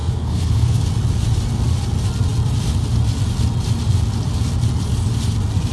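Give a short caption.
Car cabin road noise while driving at speed on a wet motorway: a steady low rumble of tyres and engine with a fainter hiss above it.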